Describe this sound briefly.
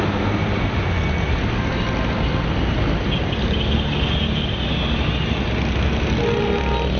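Steady city road traffic: cars driving past on a busy street.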